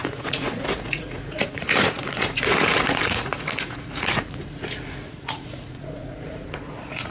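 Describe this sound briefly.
A person crunching and chewing Takis Fuego rolled tortilla chips: bouts of crisp crunches, with short pauses between bites.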